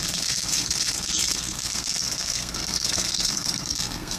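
Small plastic wrapper crinkling and rustling steadily as it is picked open by hand to free a mochi squishy toy.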